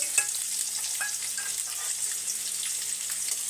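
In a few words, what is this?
frying oil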